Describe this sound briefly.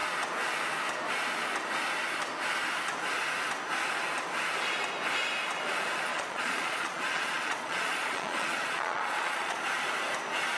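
Paper edge protector production line running: a steady mechanical clatter of rollers and drives with a regular clicking rhythm.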